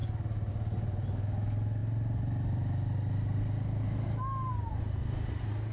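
Motorcycle engine running at a steady cruise, a low even hum heard from the rider's position. A brief falling whistle-like tone sounds about four and a half seconds in.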